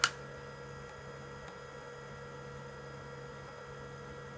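A single short, sharp click about a quarter second in, then only a steady faint electrical hum.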